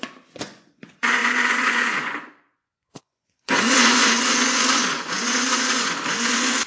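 Electric blender running in two bursts, a short one of about a second and a longer one of about three seconds that cuts off sharply, blending chopped bar soap with hot water. The motor's pitch dips briefly twice during the longer run. A few clicks of the jar and lid being handled come first.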